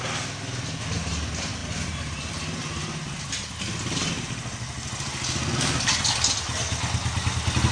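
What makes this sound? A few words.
motorcycle engine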